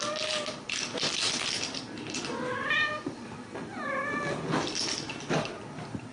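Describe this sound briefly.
Ragdoll kittens mewing.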